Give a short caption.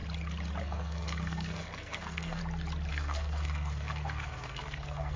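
Pool water trickling and splashing lightly, with a steady low hum underneath.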